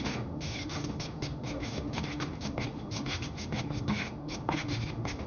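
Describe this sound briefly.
Glue and pink food coloring being stirred in a plastic tub to make slime.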